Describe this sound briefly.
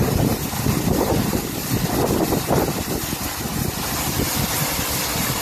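Kärcher rollover car-wash gantry running empty: rotating brushes and water spray hissing steadily over a machine hum. Wind buffets the microphone in irregular gusts.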